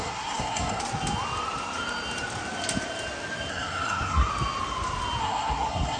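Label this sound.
siren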